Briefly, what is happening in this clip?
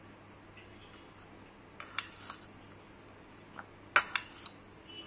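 Steel spoon clinking against a bowl while cutting through a syrup-soaked gulab jamun.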